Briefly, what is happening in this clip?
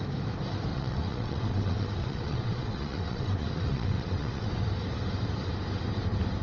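Steady low rumble of tyre and engine noise inside a moving car's cabin.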